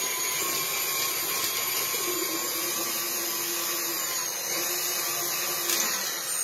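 Electric stand mixer running steadily, its motor whirring as the beater works cake batter in a metal bowl, then switched off with a knock near the end.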